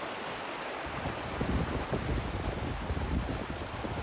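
Fast, shallow mountain stream rushing over rocks and gravel in a steady wash. From about one and a half seconds in, low gusts of wind buffet the microphone for a couple of seconds.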